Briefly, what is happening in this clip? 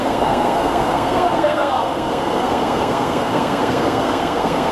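Waterfall pouring into a rock plunge pool: a steady, unbroken rush of falling water.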